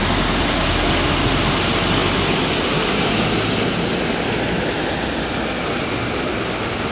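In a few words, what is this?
rain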